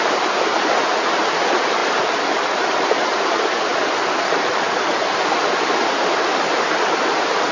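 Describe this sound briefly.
Mountain river flowing: a steady, even rush of water with no change.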